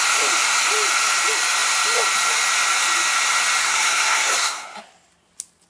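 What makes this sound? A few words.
electric appliance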